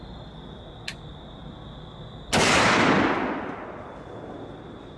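A .50-caliber muzzleloader fires once about two and a half seconds in: a loud crack whose echo rolls away through the woods over about a second and a half. A faint click comes about a second in, and a steady high-pitched insect drone runs underneath, briefly silenced after the shot.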